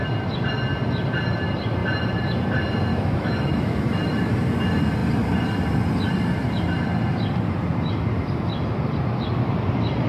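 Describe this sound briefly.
NJ Transit bi-level commuter train, pushed by an ALP-46 electric locomotive, pulling out of the station: a steady rumble as the coaches roll slowly past.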